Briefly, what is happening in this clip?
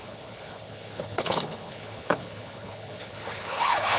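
Hand plane strokes along the edge of a board, the iron set to take a deeper bite.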